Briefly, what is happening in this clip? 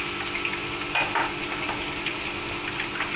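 Marinated fish pieces shallow-frying in hot oil in a pan: a faint, steady sizzle full of small crackles.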